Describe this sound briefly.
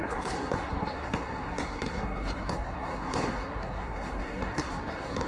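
Tennis rally.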